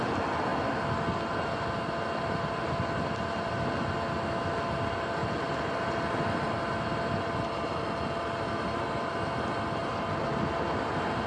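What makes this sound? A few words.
electric motorbike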